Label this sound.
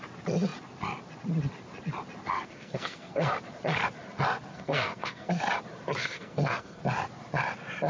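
dog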